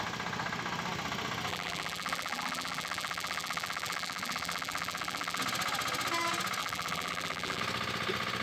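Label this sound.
engine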